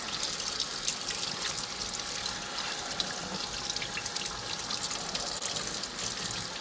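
Kitchen faucet running steadily into a stainless steel sink while pieces of raw cusk fillet are rinsed by hand under the stream.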